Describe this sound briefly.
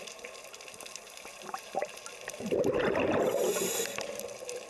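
Scuba diver's exhaled breath bubbling out of the regulator underwater.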